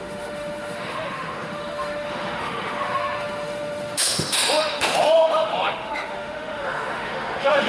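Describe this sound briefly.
Longswords clashing in a fencing exchange.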